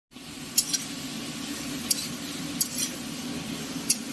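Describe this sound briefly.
A spatula stirring vegetables in a kadai of hot oil, mixing in the salt and turmeric.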